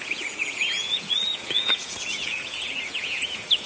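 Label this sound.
birds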